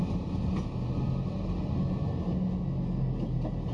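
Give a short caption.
Bus engine running and road noise heard inside the moving bus, a steady rumble with a low hum.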